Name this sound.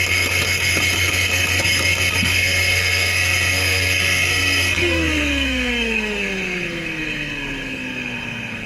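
hard drive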